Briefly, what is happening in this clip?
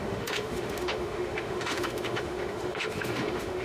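Light, irregular metallic clicks and taps of bolts and tools against a motorcycle engine's clutch cover as it is fitted and bolted on, over a faint steady hum.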